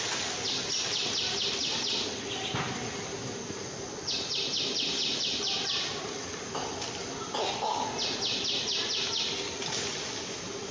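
Outdoor ambience with a high chirping call repeated four times, each a quick run of about eight to ten pulses lasting about a second, every three to four seconds, over a steady faint high hum and a few soft clicks.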